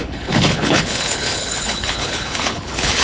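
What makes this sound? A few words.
telephone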